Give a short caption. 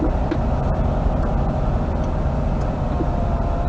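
Steady low rumble of an idling semi-truck diesel engine, heard from inside the cab.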